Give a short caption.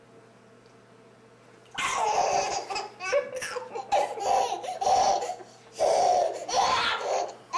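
Baby boy laughing.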